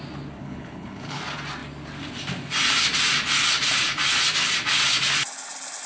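Steel hammer head rubbed back and forth by hand on fine P800 wet/dry sandpaper: scratchy sanding strokes, faint at first. About two and a half seconds in it turns loud, with quick even strokes about three a second, then stops abruptly near the end.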